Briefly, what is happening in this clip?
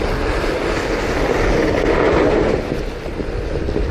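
Fat bike's 4.5-inch tires rolling over trail snow, a steady rush of noise mixed with wind buffeting the microphone.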